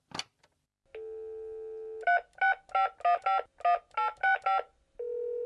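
Push-button telephone being dialled: a click, a steady dial tone for about a second, then about nine quick touch-tone beeps as a number is keyed in. Another steady tone follows for about a second and ends in a click.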